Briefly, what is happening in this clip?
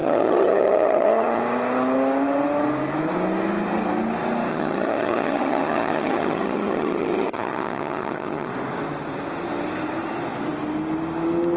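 Ferrari sports cars, among them 360 Modenas with their V8s, accelerating hard one after another, each engine revving up with rising pitch and dropping back at every gear change.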